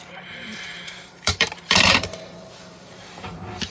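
Scissors and a small paper box handled on a craft mat while ribbon ends are trimmed: a faint rustle, two short clicks about one and a half seconds in, then a louder clatter at about two seconds.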